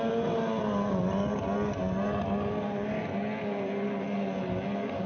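15-horsepower outboard engine on a racing longboat running at high revs, its pitch steady with slight wavers and small dips.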